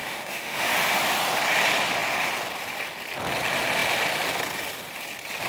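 Sliding down a groomed ski piste: a steady hiss and scrape on firm snow mixed with wind rushing over the microphone, with a faint high whistle running through it. It swells louder and eases off in waves every couple of seconds.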